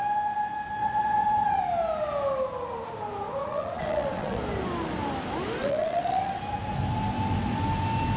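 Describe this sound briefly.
Emergency vehicle sirens wailing, several overlapping.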